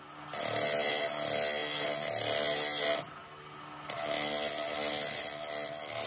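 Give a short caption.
A steel steering rack end pressed by hand against a spinning abrasive grinding disc, a loud, harsh, steady grinding rasp over the machine's whine.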